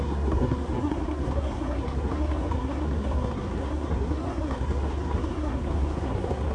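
Diesel engines of parked semi trucks idling, a steady low drone.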